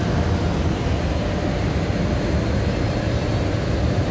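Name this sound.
extrusion line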